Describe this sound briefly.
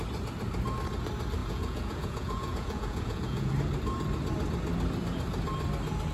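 City bus engine running as the bus pulls slowly away from its stop.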